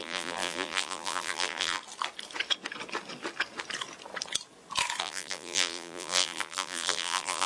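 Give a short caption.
Close-miked chewing of a mouthful of instant ramen noodles: a fast, continuous run of wet mouth clicks and smacks.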